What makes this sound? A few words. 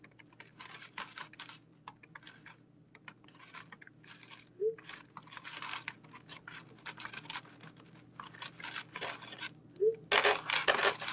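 phone handling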